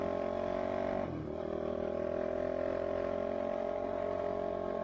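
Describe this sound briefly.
Suzuki LT-R450 quad's single-cylinder four-stroke engine under way, revving and pulling with its pitch climbing, broken by several brief dips in the engine note.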